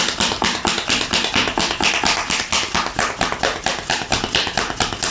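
Deck of oracle cards being shuffled by hand: a quick, even patter of cards slapping together, about eight a second, growing fainter near the end.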